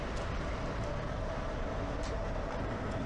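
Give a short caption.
Busy city street: road traffic running steadily, with a faint steady hum and a few faint ticks.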